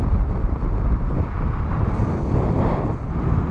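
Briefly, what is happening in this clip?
Wind rushing over the microphone of a camera carried by a paraglider pilot in flight, a loud low rumble that swells and dips in gusts.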